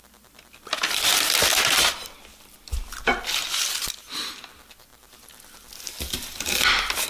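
Food packaging rustling and being set down on a table, with a dull thump about two and a half seconds in. Then a knife cuts through a doughnut-bun chicken sandwich, with a sharp click near the end.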